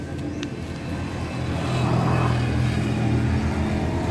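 A motor vehicle engine running steadily, getting louder about two seconds in.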